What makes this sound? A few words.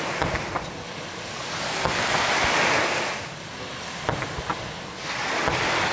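ocean waves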